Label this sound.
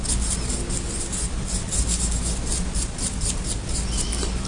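paintbrush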